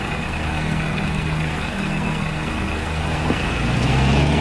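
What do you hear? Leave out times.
Old Mercedes-Benz truck's diesel engine running at low speed as the laden truck crawls across a two-plank makeshift bridge.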